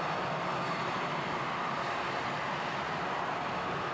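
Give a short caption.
An Airbus A320's twin jet engines running at taxi power as the airliner taxis.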